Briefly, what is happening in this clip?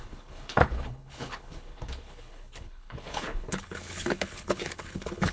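A large cardboard box being unstrapped and opened by hand: scattered knocks, scrapes and rustles of cardboard and plastic strapping.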